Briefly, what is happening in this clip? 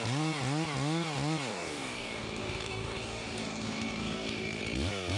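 Stihl 036 two-stroke chainsaw of about 62 cc running at full throttle while cutting into a fir trunk, its pitch wavering under load. It holds its revs without bogging down in the cut.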